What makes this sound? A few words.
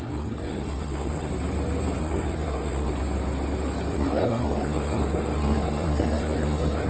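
washing machine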